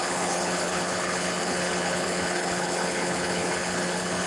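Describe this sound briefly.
Gas engine of a Woodland Mills HM122 bandsaw mill running.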